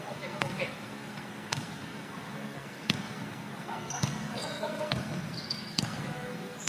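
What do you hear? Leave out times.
Basketball bouncing and thudding on a wooden gym floor during a game, with sneakers squeaking and players calling out.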